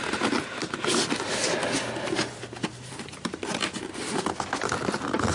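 A cardboard product box being handled and its packing tape pulled and torn: crinkling, rustling and many small sharp clicks and scrapes, in irregular bursts.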